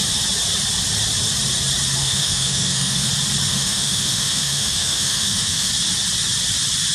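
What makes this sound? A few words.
insects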